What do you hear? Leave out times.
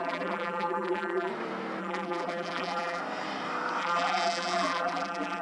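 Cars driving hard around a race circuit, their engines heard from the trackside, engine notes rising and dropping back with gear changes as they accelerate through the bends.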